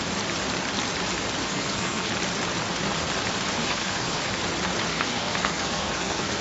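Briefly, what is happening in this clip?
Gentle, steady rain falling, an even hiss with scattered individual drop ticks.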